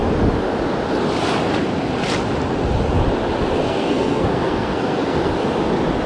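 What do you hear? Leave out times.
Ocean surf breaking and washing up the beach, a steady rushing wash with wind buffeting the microphone.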